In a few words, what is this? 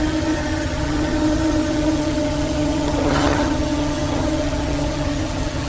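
hum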